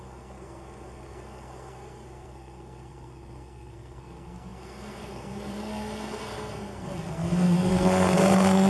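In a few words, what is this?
rally car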